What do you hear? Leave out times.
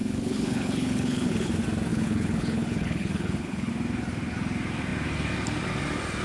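An engine running steadily.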